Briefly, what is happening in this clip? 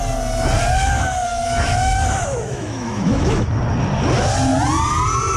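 Five-inch FPV quadcopter's brushless motors (TBS Mr Steele Silk 2306, 2345 kV) whining through the props. The pitch holds steady.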